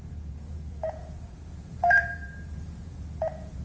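Garmin nüvi 255W GPS navigator's touchscreen beeping as its on-screen buttons are pressed: three short beeps about a second apart. The middle one is the loudest, with a higher second tone that rings on a little longer.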